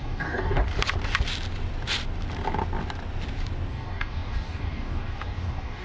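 Handling noise as a compact camera is set onto a white PVC-pipe multipod: a burst of sharp clicks and knocks, then two faint ticks later, over a steady low hum.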